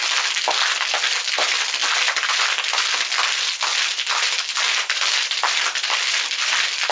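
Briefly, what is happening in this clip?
Water from a submersible arching fountain jet splashing down onto a concrete deck and a pool's surface: a steady patter with many small sharp splats.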